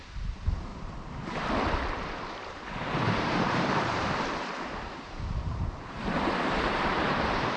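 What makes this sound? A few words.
sea waves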